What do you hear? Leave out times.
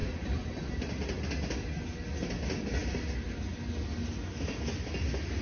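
CSX freight train rolling steadily past, its car wheels clacking over the rail joints with a continuous heavy rumble.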